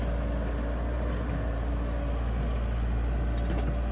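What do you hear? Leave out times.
Komatsu PC78US excavator's diesel engine running steadily under load, with a constant whine over the drone.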